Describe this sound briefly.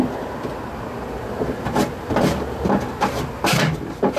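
Hive tool scraping and knocking on the wooden hive body and frames, cleaning them out: a long run of short, irregular scrapes, with a couple of brief pauses.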